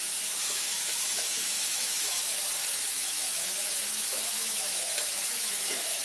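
Wet masala of tomato, ginger paste and ground spices frying in mustard oil in a kadai, with a steady sizzle and bubbling as it cooks down.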